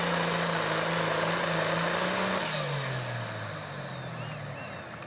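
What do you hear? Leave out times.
Turbocharged diesel engine of a John Deere Pro Stock pulling tractor running flat out at a steady high pitch under full load on the sled.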